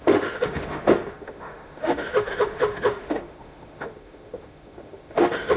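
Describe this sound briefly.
Clicks and knocks of handling.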